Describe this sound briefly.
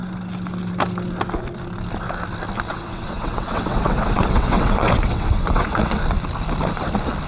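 Mountain bike rolling downhill on a dirt singletrack: tyres crackling over dry leaves, grass and loose stones, with many sharp clicks and knocks as the bike rattles over rough ground.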